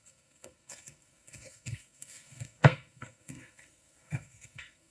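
Light scattered wooden knocks and clicks from the parts of a wooden beehive frame being handled and the bottom bar fitted in, the sharpest knock about three seconds in.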